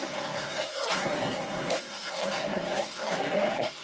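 Hand-held immersion blender running in a tall glass of cranberry and orange filling. Its motor pitch keeps dropping and recovering about once a second as the blades churn through the fruit.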